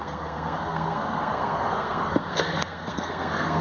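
Steady rushing noise with a low hum underneath, with a few light clicks between two and three seconds in.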